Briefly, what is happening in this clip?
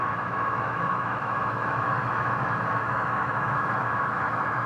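HO scale model diesel locomotives running past on the track: a steady whirring hiss with no breaks.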